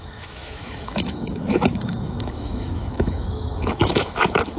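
A few soft taps and clicks of something knocking against the phone, with the loudest cluster near the end, over a low background hiss.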